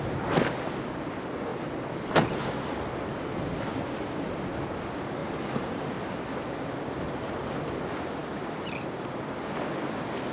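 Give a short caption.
Steady wash of ocean waves and wind, broken by four short sharp knocks.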